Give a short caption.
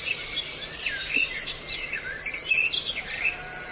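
Many birds singing and calling at once: a dense chorus of chirps and quick rising and falling whistles, with a few softer, lower calls now and then.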